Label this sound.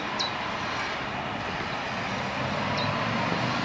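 engine noise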